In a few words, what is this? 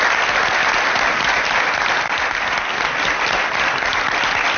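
applause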